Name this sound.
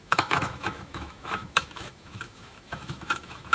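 wrench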